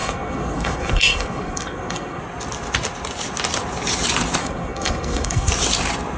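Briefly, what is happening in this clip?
Paper banknotes rustling as they are handled and tucked into a binder envelope, with a few sharp clicks.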